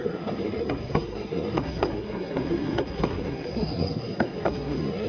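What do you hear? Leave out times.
Hakone Tozan Railway electric train running on a tight curve, its wheels squealing in several steady high tones.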